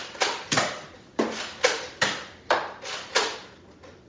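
A run of about eight sharp smacks or knocks, roughly two a second and irregularly spaced, each trailing off briefly; they stop about three and a half seconds in.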